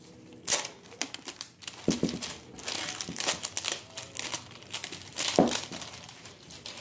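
Clear plastic wrap being peeled off a baseball bat's barrel and crinkling in the hands, in irregular crackles with a few sharper, louder snaps, the loudest about five and a half seconds in.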